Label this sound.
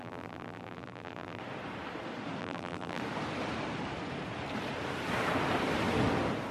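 ocean waves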